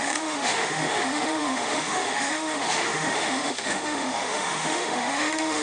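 3D printer's stepper motors whining as the print head moves, the pitch rising and falling with each move, one to two times a second.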